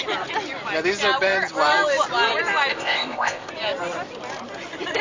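Several people talking at once: overlapping chatter of a group of passengers inside a bus.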